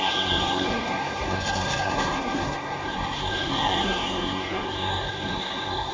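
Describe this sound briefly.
City tram passing close by on street track: a steady rumble of wheels on rail with a high, wavering squeal from the wheels.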